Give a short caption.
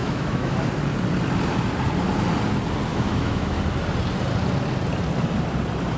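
Road traffic on a wet street: large buses' diesel engines running as they pass close by, over a steady hiss of tyres on the wet road.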